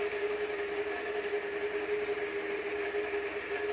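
A pot of pork sinigang at a full boil under a glass lid, giving a steady, even hiss with a constant humming tone underneath.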